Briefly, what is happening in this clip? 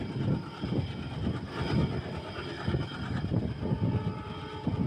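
Diesel locomotive working hard as it accelerates a passenger train, heard from an open coach window behind it, with the coach wheels clattering over the track.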